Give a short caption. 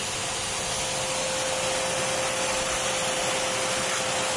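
Kärcher SE 6.100 spray extractor's suction motor running steadily with a constant whine as its upholstery nozzle is drawn over sofa fabric. A handful of brief, sharp noises break in now and then.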